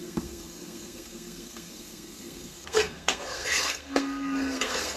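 Slotted metal spatula stirring masala frying in a metal karahi, clinking and scraping against the pan, with sizzling. The clinks and sizzle begin about three seconds in; before that only a low steady hum.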